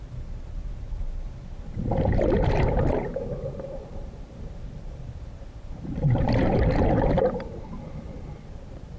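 Scuba diver exhaling through a regulator underwater: two bursts of bubbles, each about a second long and about four seconds apart, over a faint steady hum.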